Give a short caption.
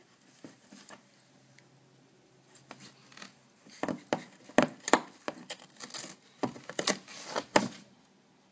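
Cardboard crunching and ripping as a cat bites and tears at the ragged edge of a hole in a cardboard box from inside.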